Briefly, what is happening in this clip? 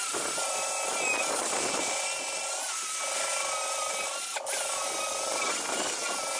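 Electric angle grinder with an abrasive disc running against the steel of an axe head, sanding and polishing it. A steady motor whine over a high hiss of abrasion, its pitch wavering as the disc is pressed onto the metal.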